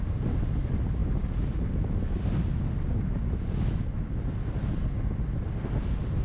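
Heavy wind buffeting the microphone over the rush of water past the hull of a harbor pilot boat underway, steady, with brief surges of hiss every second or two.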